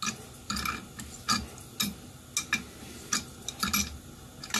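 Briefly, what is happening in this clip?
Steel adjustable wrench clinking against the square drive of a 3/8 tap as the tap is turned by hand and the wrench is repositioned for each swing: irregular light metal clicks.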